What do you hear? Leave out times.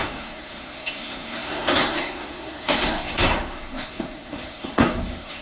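Kitchen clatter of cookware: a cast iron skillet set down on a wooden counter and a spoon knocking and scraping in a stainless steel mixing bowl, heard as a string of separate clanks and knocks.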